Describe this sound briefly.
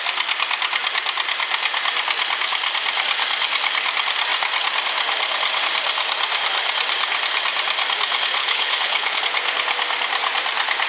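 Farm tractor engine running hard under load while pulling the sled, its exhaust firing in a fast, even beat.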